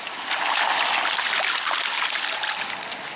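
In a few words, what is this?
dog splashing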